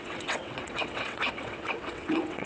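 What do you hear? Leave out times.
Close-up eating sounds of rice with chicken curry and gravy: wet chewing, lip smacks and mouth clicks coming irregularly.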